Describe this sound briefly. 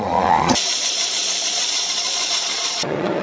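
A few knocks.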